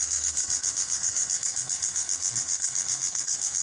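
Motor-driven Timken-type oil friction tester running lightly loaded, its test bearing turning against the block in an oil-filled cup. It makes a steady, high rhythmic pulsing about six times a second.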